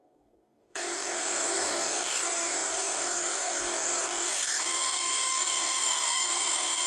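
After a second of faint hiss, a loud, harsh buzzing noise starts abruptly and runs on, with steady whining tones through it that change pitch twice. It is a sound clip offered jokingly as the 'sound' of Saturn's moon Mimas.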